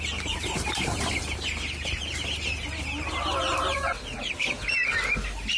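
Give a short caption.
A flock of young chicks peeping nonstop, many short high peeps overlapping.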